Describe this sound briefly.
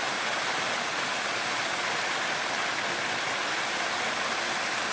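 Tall waterfall: a steady, even rush of falling water.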